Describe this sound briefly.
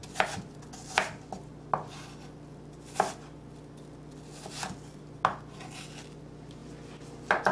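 Santoku knife chopping a peeled apple on a wooden cutting board.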